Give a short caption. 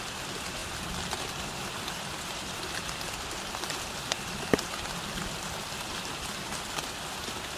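Steady rain falling: an even hiss with a few louder, separate drop ticks scattered through it.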